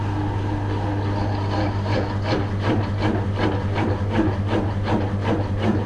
Sound effects > Objects / House appliances
Some clean up using iZotope RX11 and rendered in Reaper.